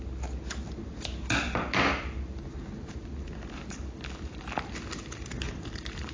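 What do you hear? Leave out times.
Plastic piping bag crinkling and crackling as it is squeezed and kneaded by hand.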